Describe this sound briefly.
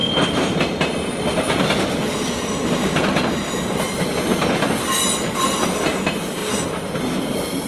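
Thurbo regional electric multiple unit rolling over the points and along the platform: wheels clicking over rail joints and switches.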